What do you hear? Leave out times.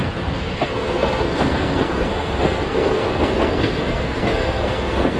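Passenger train running on the rails, its wheels and coaches making a steady rumble and clatter.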